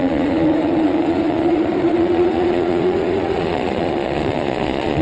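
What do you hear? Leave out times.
Dwarf race car's motorcycle engine at racing speed, heard from the car's roof.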